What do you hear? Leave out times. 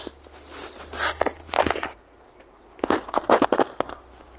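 Close handling noises.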